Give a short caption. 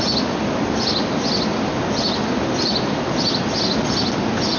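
Small birds chirping in short, high notes, repeated in loose groups.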